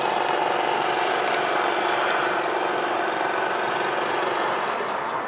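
Steady hum of distant city traffic, even and unbroken, with a couple of faint ticks.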